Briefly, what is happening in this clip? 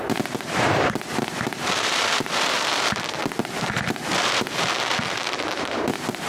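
Aerial fireworks going off in quick succession.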